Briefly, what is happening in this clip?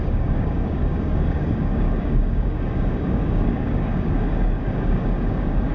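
Steady road and engine noise of a car driving at speed, heard from inside the cabin: a constant low rumble under a broad hiss.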